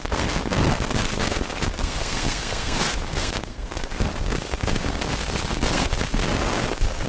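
Wind buffeting the microphone: a rushing noise with a heavy low rumble that rises and falls in irregular gusts.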